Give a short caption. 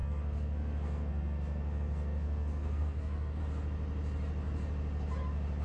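Dump truck engine running at a steady low drone as the loaded truck creeps along tailgate-spreading gravel.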